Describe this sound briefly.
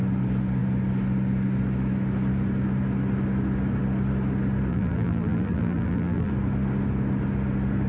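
Steady engine and road drone heard from inside a car cruising at highway speed.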